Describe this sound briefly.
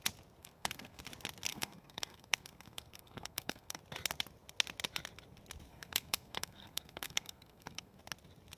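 Wood campfire crackling steadily, with many irregular sharp snaps.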